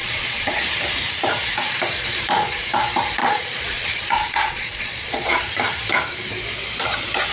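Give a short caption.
Chopped tomatoes and onion sizzling in oil in a steel pan while a metal spoon stirs them, scraping and clicking against the pan.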